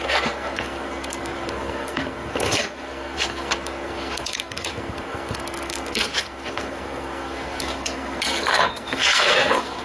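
Metal scraper blade clicking and scraping against a glass print bed as a 3D-printed part held down with glue stick is pried loose, with scattered sharp clicks and a longer scrape near the end.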